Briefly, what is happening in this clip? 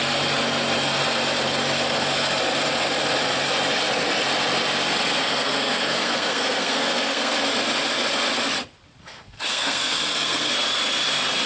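Handheld cordless power tool running steadily on a sheet of OSB in three long runs.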